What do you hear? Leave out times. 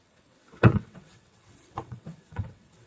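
Handling knocks as a USB-C charger cable end held in pliers is pressed and moved by hand.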